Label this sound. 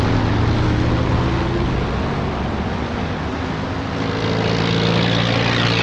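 vehicle engine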